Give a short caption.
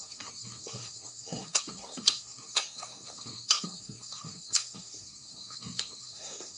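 Eating by hand: fingers mixing rice and curry on a steel plate.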